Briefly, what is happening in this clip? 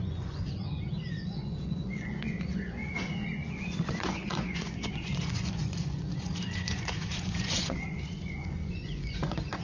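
Plastic packaging rustling and crinkling as plastic phone cases are unwrapped and handled, with sharp plastic clicks and taps scattered throughout.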